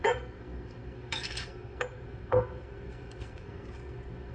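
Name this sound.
glass jar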